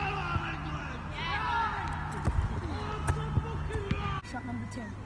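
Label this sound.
football kick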